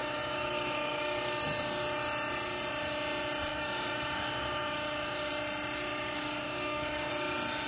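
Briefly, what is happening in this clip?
Vertical hydraulic used-clothes baler's motor and hydraulic pump running steadily.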